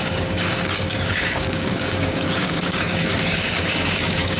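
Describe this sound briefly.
Plastic bubble wrap rustling and crinkling as it is pulled off wrapped teapot pieces by hand.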